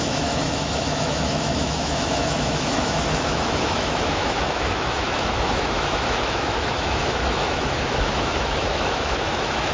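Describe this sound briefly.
Steady noise of the fire in a steamship's boiler furnace, with a faint held whine.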